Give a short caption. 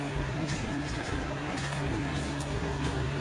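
A steady motor hum, even in pitch and level.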